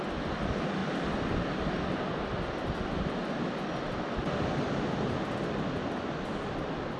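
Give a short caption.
Steady rush of Gulf of Mexico surf breaking along the beach, with wind rumbling on the microphone.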